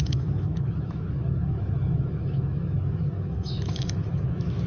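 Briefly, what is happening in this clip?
Plastic candy wrappers crinkling and crackling as fingers squeeze and turn them, in irregular bursts with a short lull, over a steady low hum.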